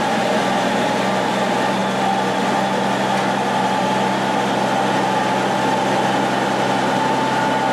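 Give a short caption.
New Holland 1915 forage harvester's engine running steadily inside a shop, with a constant whine over the engine note.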